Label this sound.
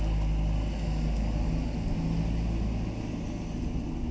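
rumble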